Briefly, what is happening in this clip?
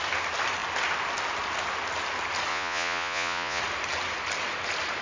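Audience applauding: a steady wash of clapping from many hands.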